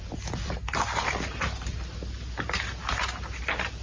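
Pages of a picture book being turned and handled: scattered light paper rustles and small clicks.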